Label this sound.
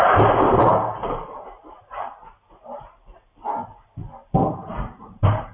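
impact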